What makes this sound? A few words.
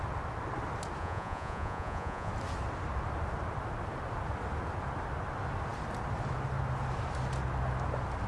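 ambient noise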